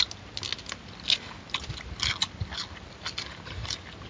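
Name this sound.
chewing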